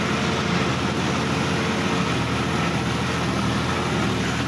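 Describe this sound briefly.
Sonalika DI-50 RX tractor's diesel engine running steadily under load, heard from the driver's seat, as the tractor works a muddy paddy field.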